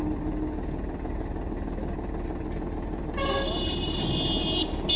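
Powertrac Euro 50 tractor's diesel engine running low and steady as it edges onto the unloading ramps, with a vehicle horn honking over it: a long blast about three and a half seconds in and a short, louder one near the end.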